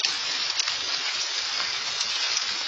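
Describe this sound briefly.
Light rain falling.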